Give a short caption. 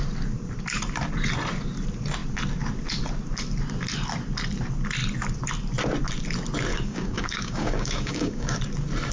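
Close-up chewing and biting of fried chicken, with crunches and wet mouth clicks at irregular moments, over a steady low hum.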